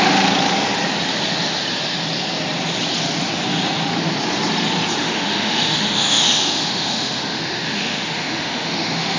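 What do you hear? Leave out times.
Small go-kart engines buzzing as karts lap a track inside a large hall, their pitch rising and falling as they accelerate and pass.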